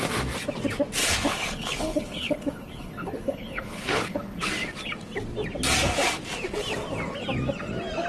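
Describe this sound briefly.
Chickens clucking, over irregular scrapes and thuds of a shovel working wet sand-cement mortar.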